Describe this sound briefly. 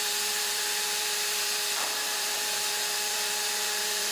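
B-1B main landing gear retracting on its hydraulics, under a loud, steady machine whine made of several fixed tones.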